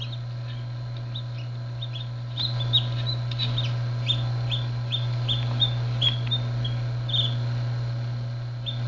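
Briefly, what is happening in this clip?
Hatching chick peeping.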